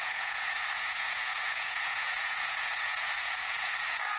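Steady, loud static hiss, like an untuned radio, with no change in level. A short voice sound comes in near the end.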